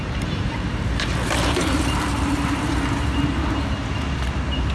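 Outdoor skatepark ambience: a steady low rumble, with a few sharp clicks a little over a second in and a faint steady hum for a couple of seconds in the middle.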